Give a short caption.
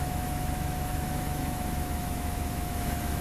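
Motorboat engine running steadily at towing speed: a deep drone with a faint steady whine, over the rush of wake water.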